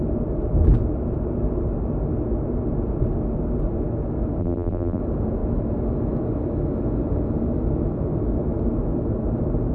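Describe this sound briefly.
Steady rumble of a car driving at expressway speed, engine and tyre noise heard from inside the car.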